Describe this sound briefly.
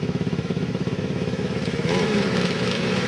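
Quad ATV engines running at high revs.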